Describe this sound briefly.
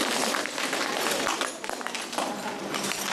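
Footsteps crunching over a floor of thin broken tiles: shards cracking, clinking and scraping underfoot in a dense run of sharp clicks.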